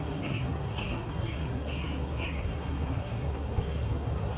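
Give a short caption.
Steady rush of a fast-flowing river.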